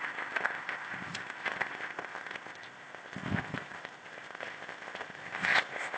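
Falling snow and small ice pellets pattering on paving stones and on the phone, a steady hiss full of small ticks. There is a low thud about halfway through and a brief louder rustle near the end.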